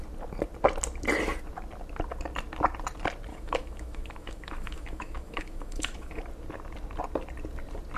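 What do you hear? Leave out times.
Close-miked eating.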